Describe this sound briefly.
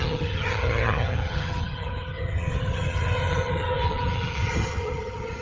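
SAB Goblin Black Thunder 700 electric RC helicopter flying aerobatics: a steady whine from its drive over the rush of the spinning main rotor blades.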